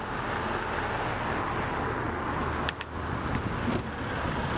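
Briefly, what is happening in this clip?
Ferrari F12tdf's V12 idling steadily.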